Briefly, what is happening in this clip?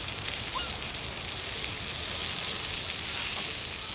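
Barramundi fillet frying in olive oil on a hot barbecue flat plate: a steady sizzle with a few faint small crackles.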